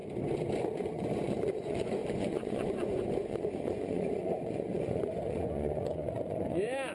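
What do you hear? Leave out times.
An inverted steel roller coaster train climbs its lift hill with a steady, loud rumble.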